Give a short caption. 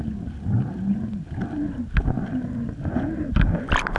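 Muffled underwater sound of a GoPro in its waterproof housing being hauled up through dock water on a magnet-fishing rope: a low wavering hum that rises and falls over and over.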